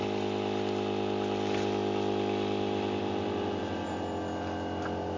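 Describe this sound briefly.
A hammer driving metal tent pegs into gravelly ground.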